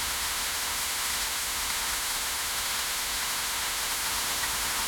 Soundscapes > Nature
A recording of water in a pond passing through a large drain. Tascam. Stereo.